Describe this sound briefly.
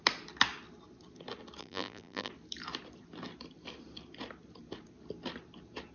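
Close-up chewing and crunching of a lump of wet clay: a run of short, sharp crunches and bites.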